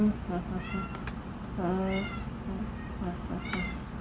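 A young girl's wordless vocal sounds: short low hums and a few higher, squealing notes that bend in pitch, with a sharp click right at the start.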